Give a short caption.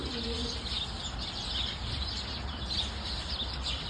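Many small birds chirping continuously in the background, with low cooing calls in three bouts.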